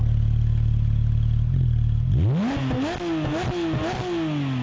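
Porsche 991 GT3 RS naturally aspirated flat-six with a full Akrapovic exhaust (headers and 200-cell race catalysts) idling, then revved hard at standstill about two seconds in. It climbs to the raised 7,500 rpm standstill limit, bounces there a few times, and falls back toward idle near the end.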